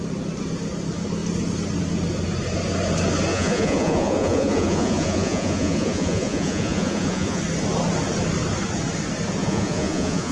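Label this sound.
vehicle engine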